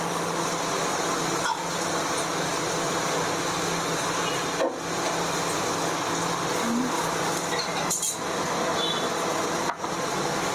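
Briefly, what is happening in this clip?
Steady, loud street traffic noise, with a low engine hum underneath.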